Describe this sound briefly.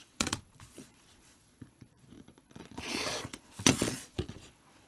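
Cotton fabric and an acrylic quilting ruler handled on a cutting mat: short rustles and a few sharp knocks.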